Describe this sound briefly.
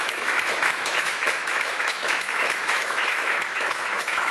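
Audience applauding.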